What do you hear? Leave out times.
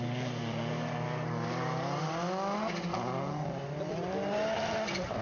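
Rally car engine revving hard on an ice track, its pitch climbing and falling again and again through gear changes and lifts off the throttle.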